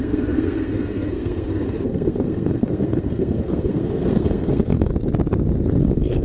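A Honda V-twin adventure motorcycle running steadily on the move along a gravel road, with wind and gravel tyre noise. The sound changes abruptly about a third of the way in, and grows grittier with more crunching in the second half.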